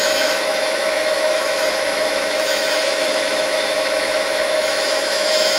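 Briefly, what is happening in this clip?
Wood lathe running with a steady whine at about 2700 rpm while a gouge cuts the paper body of a pencil to a point. The scraping cuts come and go.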